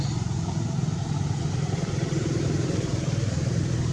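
A vehicle engine idling steadily with a low, even rumble.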